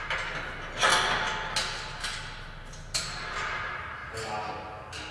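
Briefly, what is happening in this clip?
Steel locking pin being fitted into the stainless-steel frame of a screw-feeder auger to hold it in its lowered position: a string of sharp metallic clinks and knocks, each ringing briefly.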